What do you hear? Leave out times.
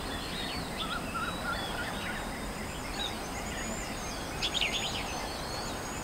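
Several birds calling and chirping together.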